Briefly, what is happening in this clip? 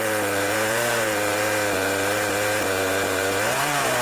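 Poulan Pro 42cc two-stroke chainsaw cutting through a sugar maple log. The engine holds high revs under load, its pitch dipping and recovering again and again as the chain bites into the wood.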